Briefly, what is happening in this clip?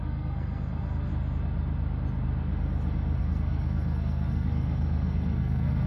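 BNSF diesel-electric freight locomotives running as they approach, a steady low engine drone that grows steadily louder as the train nears.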